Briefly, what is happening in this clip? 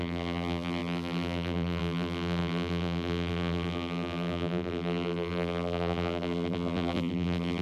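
Sport motorcycle engine pulling away.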